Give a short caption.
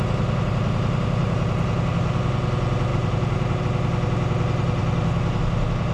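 John Deere 4440 tractor's six-cylinder diesel engine running at a steady speed, heard from inside the cab.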